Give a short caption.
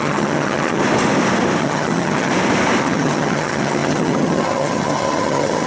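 Budapest tram running along its rails, heard from on board: a steady rumble of wheels on track mixed with wind and passing road traffic.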